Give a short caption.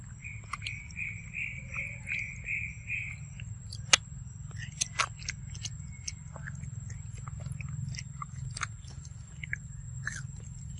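A macaque chewing soft, fibrous fruit close to the microphone: irregular wet smacks and small crunching clicks.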